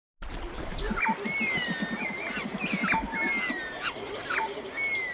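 Tropical forest ambience that starts suddenly after a moment of silence. Several birds call, with repeated falling whistles and short sharp chirps, over a steady high-pitched drone.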